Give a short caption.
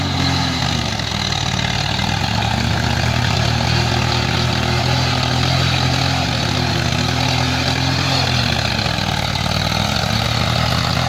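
Swaraj 744 FE tractor's three-cylinder diesel engine running under load as it pulls a rotavator through wet paddy mud, its pitch wavering slightly as the load changes.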